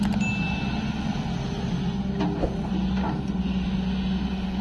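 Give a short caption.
CAT 320D3 GC hydraulic excavator's diesel engine running steadily with a low hum as the machine swings and digs, with a few brief knocks of the bucket and rock.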